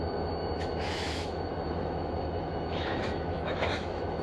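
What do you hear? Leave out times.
Portland and Western diesel-electric locomotive running as it creeps slowly along the track: a steady low engine rumble with a faint high whine.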